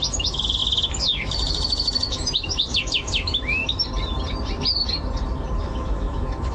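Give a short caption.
A goldfinch mule (goldfinch × canary hybrid) singing.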